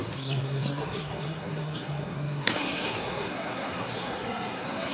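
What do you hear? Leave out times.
A bumblebee buzzing steadily at a low pitch while small birds chirp.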